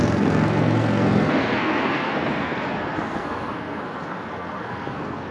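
A passing engine: a steady pitched hum that stops about one and a half seconds in, followed by a wash of noise that slowly fades away.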